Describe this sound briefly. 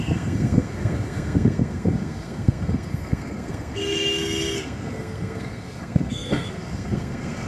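A bus running with engine and road rumble, heard from inside at an open window, broken by several horn toots.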